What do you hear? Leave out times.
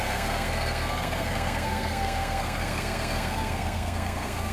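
Rail dragster's engine idling with a steady low rumble that wavers slightly as the car creeps forward.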